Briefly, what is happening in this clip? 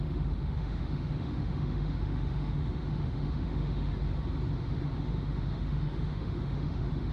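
Steady low hum inside the cab of a Flexity tram standing still, its onboard equipment running with no drive or track noise.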